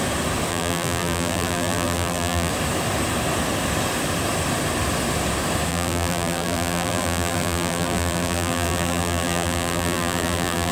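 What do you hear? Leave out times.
Small mountain waterfall cascading into a rock pool, a steady, even rush of water.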